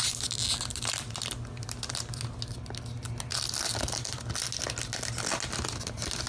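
Foil Yu-Gi-Oh! booster pack wrapper crinkling and tearing as it is pulled open by hand. The sharp crackles come in two busy spells: at the start, and again from about three seconds in.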